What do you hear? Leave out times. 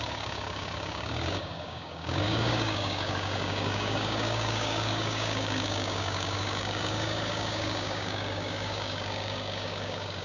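Mahindra Yuvo 4WD tractor's diesel engine revving hard under load as it hauls a loaded trailer out through mud.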